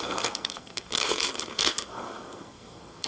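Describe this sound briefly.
Clear plastic bag crinkling in the hands as a Leatherman bit set is worked out of its packaging.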